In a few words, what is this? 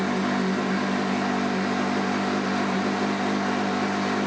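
motorcycle engine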